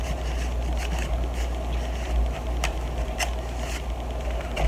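Paper rustling with a few faint, sharp ticks as journal pages and paper inserts are handled and turned, over a steady low hum.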